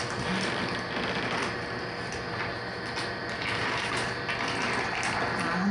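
Foil cream cheese wrapper crinkling in irregular crackles as it is peeled off the block.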